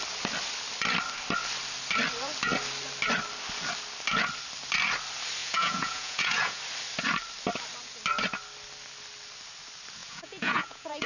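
Metal spatula scraping and knocking against a large steel wok in regular strokes, about two a second, while a spice paste fries and sizzles. The strokes ease off briefly about nine and a half seconds in, then resume.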